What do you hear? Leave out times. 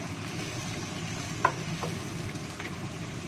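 Sliced shallots, garlic and ginger sizzling steadily in hot oil in a wok, stirred with a wooden spatula that now and then clicks sharply against the pan.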